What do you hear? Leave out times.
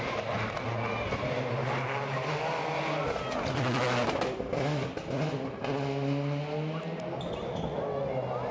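Rally car engines on a tarmac special stage: a car brakes into a hairpin and accelerates hard away, its revs climbing and dropping through repeated gear changes, with sharp cracks from the engine among the shifts.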